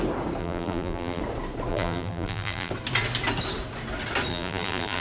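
Moving walkway running with a low hum, then wheeled suitcases rolling onto the hard terminal floor, wheels clicking and clattering along with footsteps, from about two seconds in.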